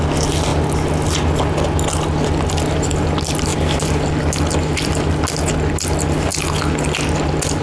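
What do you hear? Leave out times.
Close-miked eating by hand: chewing and biting soft khichdi and a fried pakoda, with frequent wet mouth clicks and smacks. A steady low hum runs underneath.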